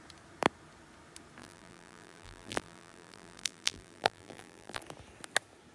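Handling noise from a phone camera: sharp clicks and taps at irregular intervals. The loudest comes about half a second in, and a quick cluster follows near the end.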